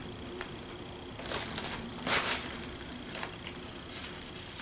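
Thin plastic wrapping bag crinkling and rustling as a camcorder is slid out of it, in a few bursts with the loudest crackle about halfway through.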